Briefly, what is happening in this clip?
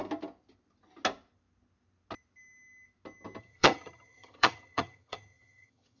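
Containers, bottles and storage cases being handled and set down on refrigerator shelves: a long series of separate thunks, knocks and clinks with short pauses between them.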